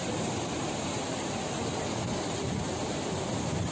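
Floodwater rushing steadily out of a reservoir's opened crest gates, churning into white water in the channel below.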